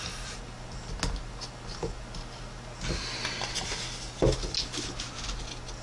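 Knife carving a wooden spoon: short scraping cuts through the wood, with a few sharp clicks and knocks, the loudest about four and a half seconds in. A faint steady hum runs underneath.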